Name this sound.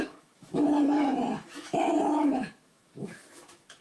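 dog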